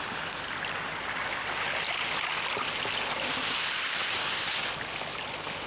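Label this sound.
water splashing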